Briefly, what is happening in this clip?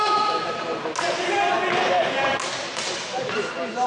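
Indoor hockey play in a large, echoing sports hall: players' voices calling out over the game.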